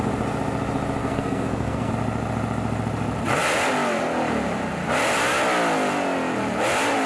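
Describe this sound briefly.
Supercharged 426 HEMI V8 engine, the Mopar "Hellephant", idling steadily just after starting.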